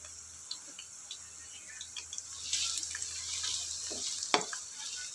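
Sliced lemongrass, ginger, garlic and shallots sizzling in hot oil in a non-stick wok, with scattered small pops. The sizzle grows louder about two and a half seconds in, and a few sharp knocks come in the second half. The aromatics are being fried until fragrant.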